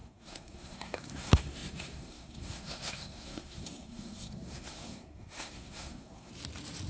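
Dry grass rustling and crackling as a hand pushes through it at ground level, in uneven bursts, with one sharp click about one and a half seconds in.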